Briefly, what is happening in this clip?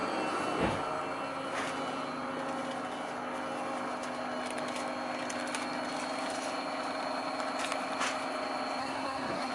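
Hydraulic bin lifter and its electric pump on a battery-electric Manco ElectriCat 8.0 rear-load rubbish truck, with steady machine tones running throughout.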